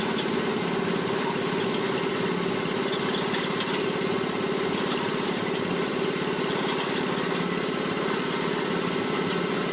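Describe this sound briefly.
Small engine of a well-drilling machine running steadily at an even speed.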